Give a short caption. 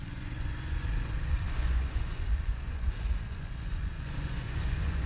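2015 Ducati Multistrada's L-twin engine running on the move, its pitch rising and falling with the throttle, under heavy wind rumble on the camera microphone.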